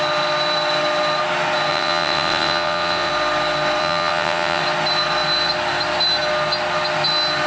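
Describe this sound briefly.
CNC router spindle running steadily with several whining tones over a loud rushing noise, while it machines slots and holes in an MDF spoilboard.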